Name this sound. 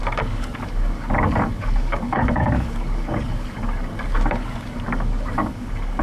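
kayak paddling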